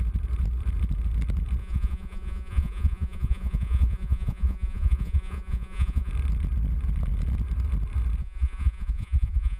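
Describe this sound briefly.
Wind buffeting the microphone of a bike-mounted camera on a fast road-bike descent: a loud, steady, low rumble.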